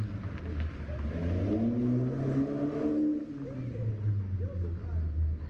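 A car engine revving hard as it accelerates past on the street, its pitch climbing for a couple of seconds through the middle and then falling away, over the low rumble of traffic.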